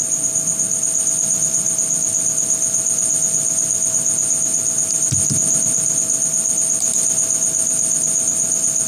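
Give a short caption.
Insects trilling steadily: a fast-pulsing, high-pitched chirring over a faint hum.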